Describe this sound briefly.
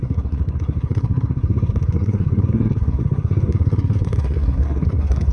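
Motorcycle engine running as the bike rides along.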